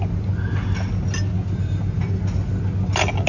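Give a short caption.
Glass champagne flutes clinking together in a toast.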